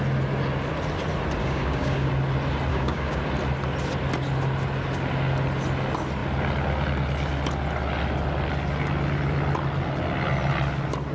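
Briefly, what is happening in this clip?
Low, steady droning background noise with faint tennis ball strikes scattered through it during play on a clay court.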